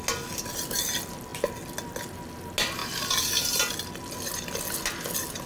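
A metal spoon stirring butter-and-sugar syrup as it boils in a stainless steel saucepan: quiet scraping, with a few light clinks of the spoon against the pan and one sharp clink about three seconds in.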